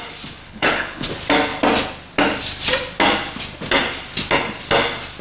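A series of about nine sharp, woody knocks at uneven intervals, like something hard striking wood or a hard floor.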